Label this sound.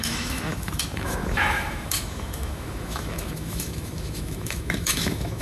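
taps on stone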